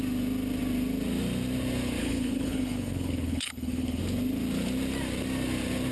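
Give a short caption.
ATV engine running steadily on a dirt trail, its pitch wavering a little with the throttle.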